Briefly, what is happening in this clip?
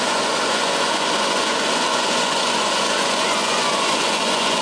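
Kenworth road train's diesel engine pulling steadily through floodwater, growing louder as it approaches.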